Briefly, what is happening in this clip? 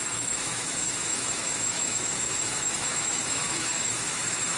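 Quadcopter's electric motors and 10-inch propellers running in a hover: a steady, even whir with a thin high whine held throughout.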